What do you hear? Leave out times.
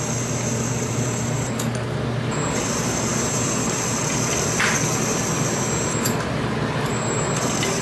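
Motorized persimmon-peeling machine running: a persimmon spins on its spindle while a blade shaves off the peel.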